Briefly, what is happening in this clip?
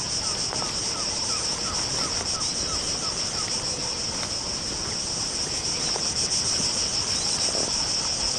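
Steady, finely pulsing high chorus of insects.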